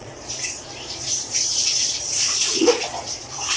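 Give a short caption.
Water poured from a plastic jug over a dog's wet coat and splashing onto a tiled floor: a dog being bathed.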